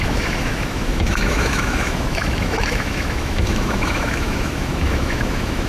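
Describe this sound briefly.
Kayak paddling on calm water: the paddle blades dip and splash in turn, with drips and small knocks against a steady low rush of noise.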